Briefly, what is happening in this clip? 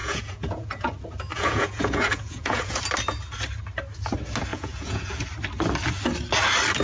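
Old rubber serpentine belt being pulled out past the engine pulleys by hand, rubbing and scraping with scattered clicks and knocks.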